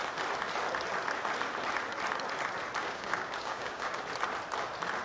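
Audience applauding: many people clapping at once in a steady, dense patter.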